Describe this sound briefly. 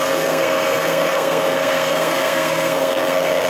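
AC TIG welding arc on aluminum from a Miller Dynasty inverter welder, giving a steady, even buzz that holds without a break.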